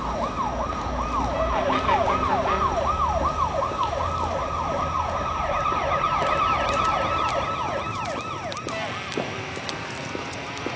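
Sirens in a fast yelp, each sweep rising and falling in pitch about three to four times a second, with more than one sounding together. About eight and a half seconds in, the yelps slow and thin out, and a low rumble underneath drops away.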